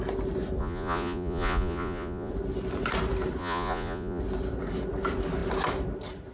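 Handling noise from a Savage .22 rifle being lifted, turned over and set back down on a shooting rest: soft rubbing with a few light clicks and knocks, the sharpest two about three and five and a half seconds in. A faint steady hum runs underneath.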